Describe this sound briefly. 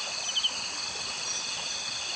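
Night-time insect chorus: crickets trilling steadily at several high pitches.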